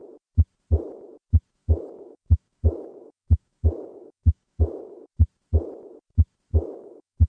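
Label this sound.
heart murmur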